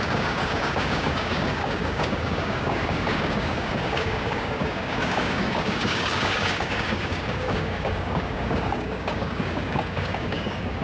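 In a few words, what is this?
steam train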